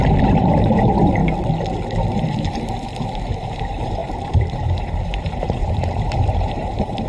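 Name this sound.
scuba bubbles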